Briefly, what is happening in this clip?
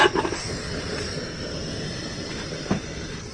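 Gas ring burner on a gas cylinder.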